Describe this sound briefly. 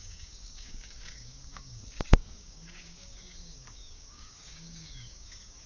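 Steady high chirring of crickets or other insects.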